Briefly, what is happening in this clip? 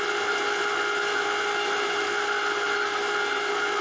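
Brushless electric motor driving a gear-type oil pump, running at a steady speed with a steady whine.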